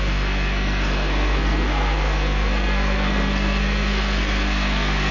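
A steady mechanical hum over a low rumble, constant in level throughout.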